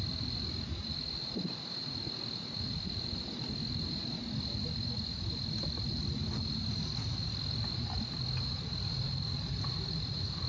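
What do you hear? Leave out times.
Crickets trilling in one steady high-pitched chorus, over a low background rumble.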